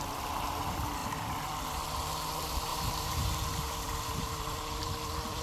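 Electric scooter riding through water on a wet path: a steady hiss of tyre spray, with wind rumbling on the microphone.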